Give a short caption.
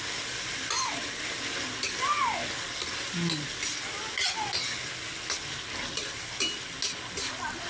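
Eggplant and oyster sauce sizzling steadily in a stainless steel wok while a metal spatula stirs them, scraping and clicking against the pan many times throughout.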